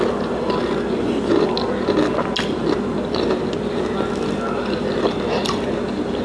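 Close-up mouth sounds of a person chewing a forkful of gravy-covered country fried steak with her lips closed, with scattered soft clicks and smacks. A faint steady hum lies underneath.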